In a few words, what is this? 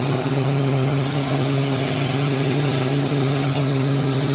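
pulling tractor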